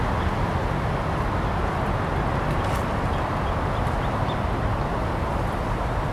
Jinning Township, Kinmen County - At the lake
Birds singing, Wind, In the woods
Zoom H2n MS+XY
金門縣 (Kinmen), 福建省, Mainland - Taiwan Border